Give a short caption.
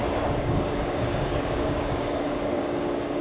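Vehicle driving on a dirt road: a steady drivetrain hum over a rumble of tyres on the unpaved surface.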